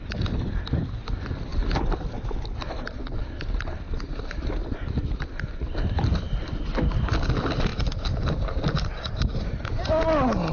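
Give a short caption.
Mountain bike rattling over rough, wet singletrack at speed, with many sharp knocks and clicks from the frame and drivetrain over a continuous rumble of tyres and wind on the microphone.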